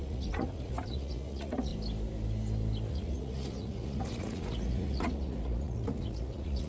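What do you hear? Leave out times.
Small birds chirping in short scattered calls over a steady low outdoor rumble, with a few soft knocks from garden work.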